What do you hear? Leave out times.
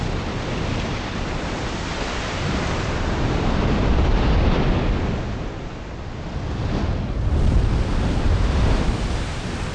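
Huge ocean waves breaking in big-wave surf, the rush swelling and easing several times, with wind blowing on the microphone.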